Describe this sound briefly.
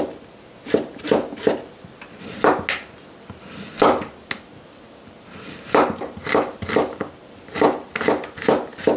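Chef's knife chopping mushroom and bell pepper on a wooden cutting board: runs of quick, sharp knocks as the blade strikes the board, with brief pauses between runs.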